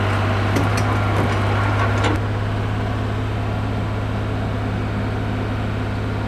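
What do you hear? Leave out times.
The 1968 Atlas excavator's diesel engine running steadily.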